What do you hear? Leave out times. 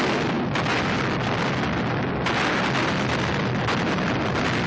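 Continuous rumble of bomb explosions and anti-aircraft fire, dense and unbroken.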